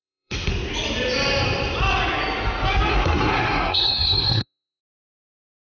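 Live sound of an indoor basketball game: players' voices and shouts, the ball bouncing on the wooden floor, and a shrill referee's whistle near the end. It starts about half a second in and cuts off suddenly after about four seconds.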